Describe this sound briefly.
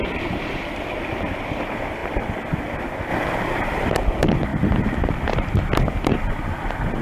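Water rushing past a small sailing catamaran's hulls, with wind on the microphone.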